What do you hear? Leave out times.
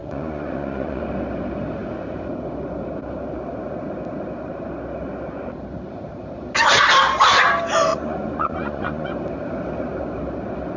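Surf breaking on a beach, a steady rushing noise.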